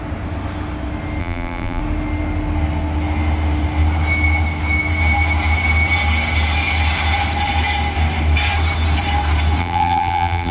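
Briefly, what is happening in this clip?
Parramatta Light Rail tram passing slowly on a curve: a low rumble of the running tram, with a steady high squeal from the wheels on the curved track that wavers in pitch through most of the pass.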